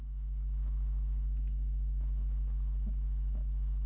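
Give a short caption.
Loud steady electrical mains hum, a low 50 Hz buzz with its overtones, picked up by the recording's microphone.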